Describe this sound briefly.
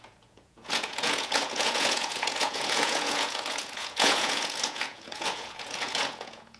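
Plastic snack-chip bag being pulled open and crinkled by hand.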